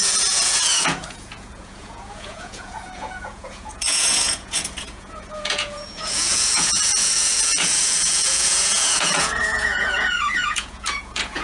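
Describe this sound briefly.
Cordless drill driving screws into a wooden coop door frame in several runs.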